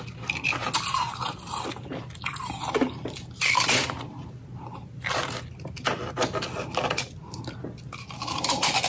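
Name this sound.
ice chewing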